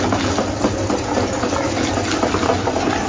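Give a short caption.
Meat grinder running with a steady hum, over many small wet crackles as a soft mixture is forced out through the grinder plate.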